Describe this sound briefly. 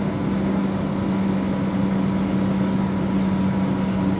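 Electric S-Bahn train heard from inside the driver's cab: a steady low hum over an even rush of noise.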